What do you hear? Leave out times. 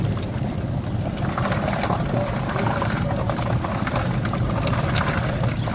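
Steady low rumble of a vehicle's engine and running noise, heard from inside the cab, with some light crackle and rustle over it.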